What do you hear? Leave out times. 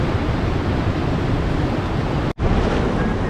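Fast, muddy river rushing over rocks through rapids: a steady wash of water noise.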